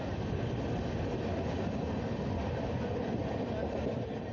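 Steady running noise of an Indian Railways express train moving at speed: wheels on the rails and the coach rattling, heard from beside the coach at an open window or door.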